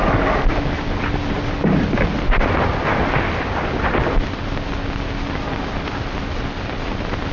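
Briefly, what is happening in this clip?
Fistfight on the ground.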